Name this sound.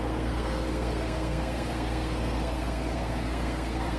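excavator engine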